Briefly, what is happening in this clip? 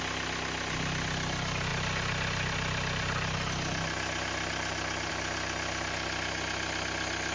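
Hyundai Santa Fe engine idling steadily, heard up close in the open engine bay.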